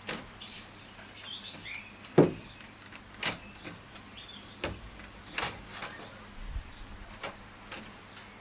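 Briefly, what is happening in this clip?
A HiKOKI NR3665DA 36 V battery-powered, gasless metal connector nailer firing nails through a steel hurricane tie into timber framing.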